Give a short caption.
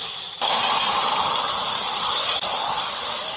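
16 mm scale live-steam garden locomotive running, with a steady hiss of steam.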